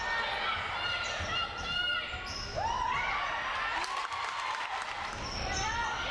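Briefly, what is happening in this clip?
Girls' basketball game in a large gym: the ball bouncing on the hardwood court, shoes squeaking, and players and spectators shouting.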